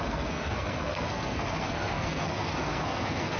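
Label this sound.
noise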